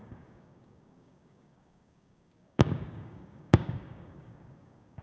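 Aerial firework shells bursting: two loud bangs about a second apart near the middle, each followed by a long echoing rumble, then two softer thuds near the end.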